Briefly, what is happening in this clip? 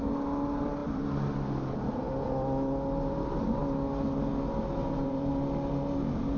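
Motorcycle engines running at a steady cruise, a continuous drone whose pitch drifts slightly with the throttle.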